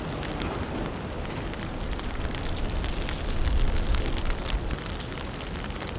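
Outdoor waterside ambience: a steady hiss with wind rumbling on the microphone, swelling in a gust from about one and a half to four and a half seconds in.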